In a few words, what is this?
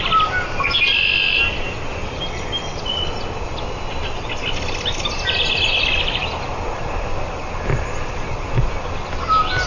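songbird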